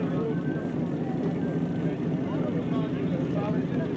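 Engine of a portable fire pump running steadily at the start of a firefighting-sport attack, with voices over it.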